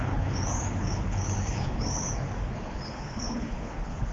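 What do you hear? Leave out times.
Small bird chirping.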